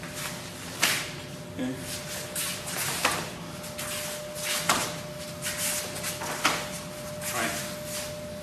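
Several sharp slaps and thuds, a second or two apart, of forearms striking arms as punches are blocked and parried in a martial-arts blocking drill.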